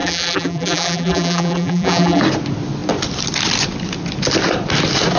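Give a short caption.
Tissue paper crinkling as it is crumpled and pressed by hand, a string of uneven crackles.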